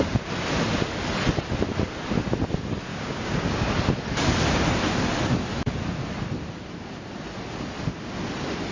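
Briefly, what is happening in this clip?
Heavy storm surf breaking on a rocky limestone coast, mixed with strong wind buffeting the microphone.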